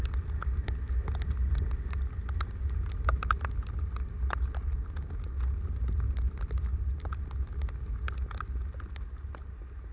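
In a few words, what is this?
rainstorm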